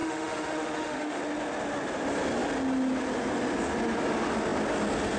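MTR M-Train electric multiple unit running into a station platform, its traction motor whine falling steadily in pitch as the train slows, over a steady rumble from the running gear.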